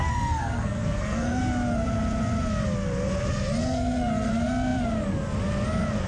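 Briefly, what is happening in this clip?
Eachine Falcon 250 quadcopter's brushless motors and propellers whining close up.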